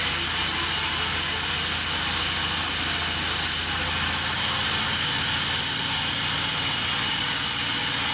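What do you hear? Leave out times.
Large log band saw running steadily: a low machine hum under a constant high whine.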